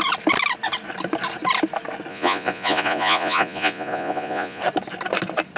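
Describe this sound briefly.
Grout float scraping and squeaking over glass mosaic tile as grout is pressed into the joints.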